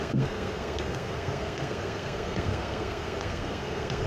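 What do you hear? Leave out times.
Hands fitting small hardware to a printer control board on a 3D-printed plastic frame: scattered light clicks and ticks.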